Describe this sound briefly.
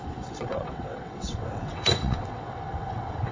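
Steel portable vise being worked.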